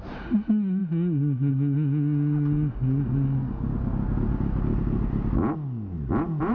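Kawasaki Z800's inline-four engine through a loud aftermarket exhaust, pulling away at low speed. The engine holds a steady pitch for about three seconds, turns to a rough rumble, and then rises and falls in pitch a few times near the end as the throttle is worked.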